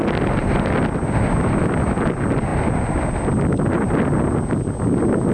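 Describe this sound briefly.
Wind buffeting the microphone.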